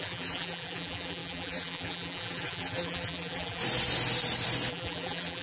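Hamburger patty sizzling steadily on a hot griddle, an even hiss.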